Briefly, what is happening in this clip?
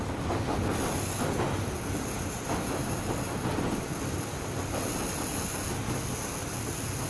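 Cabin running noise of a KiHa 38 diesel railcar, heard from just above its DMF13HS diesel engine: steady engine and running noise with the click of wheels over rail joints.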